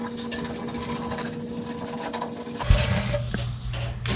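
Steady electrical or mechanical background hum with faint ticking. About two and a half seconds in it cuts to a lower steady hum, with a sharp knock and a few clicks of handling.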